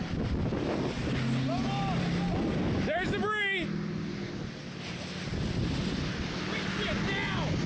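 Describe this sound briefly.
Strong storm wind buffeting the microphone in a steady rush of noise near a wedge tornado.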